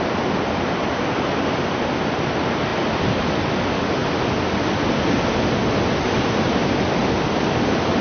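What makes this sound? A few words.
surf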